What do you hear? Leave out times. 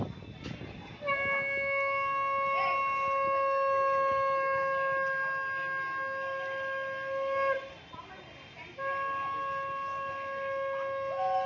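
Conch shells (shankha) blown in long held blasts for the wedding ritual: one conch sounds steadily, breaks off briefly.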